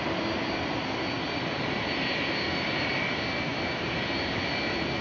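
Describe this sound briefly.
Boeing 777's twin jet engines running at low taxi power, a steady rushing hum with a high whine on top.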